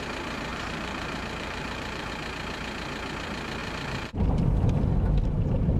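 Outdoor wind noise: a steady, even hiss, then about four seconds in, on a cut, louder wind buffeting the microphone with a heavy low rumble.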